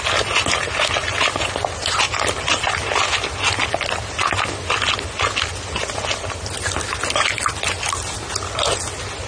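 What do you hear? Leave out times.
Close-miked chewing and biting of soft ice cream mochi: many short, irregular mouth clicks.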